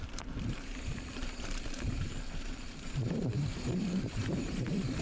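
Mountain bike riding down a dirt singletrack: tyres rolling over the dirt and wind buffeting the microphone, getting heavier about three seconds in, with one sharp click about half a second in.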